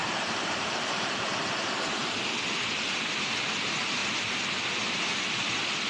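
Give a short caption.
Waterfall rushing steadily, water cascading over rock in an even hiss.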